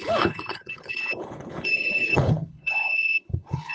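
FPV quadcopter's buzzer beeping about once a second after a crash into grass, each high beep about half a second long, with soft rustling between the beeps.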